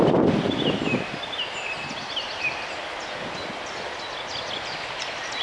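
Wind buffeting the microphone for about the first second, then songbirds singing over a quiet background: short falling whistled phrases and quick high chirps, repeated throughout.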